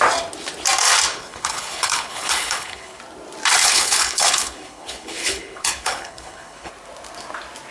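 Dried omena, small Lake Victoria sardines, rattling and scraping against a metal basin as they are handled by hand, with clinks of the basin. It comes in a series of short bursts, the busiest about three and a half seconds in, and goes quieter for the last two seconds.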